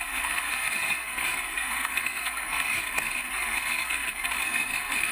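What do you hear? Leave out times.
Small engine of a junior champ kart running steadily at racing speed, heard close up from a camera mounted on the kart.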